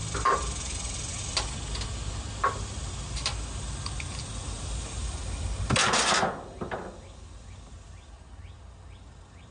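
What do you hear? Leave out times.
Discarded items knocking and clattering as someone rummages through a metal construction dumpster.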